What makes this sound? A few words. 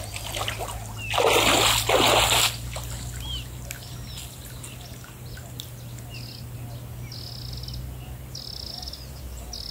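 water waves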